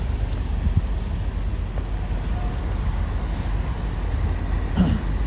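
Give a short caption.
Road traffic close alongside: a steady low rumble of trucks, vans and cars running on the road.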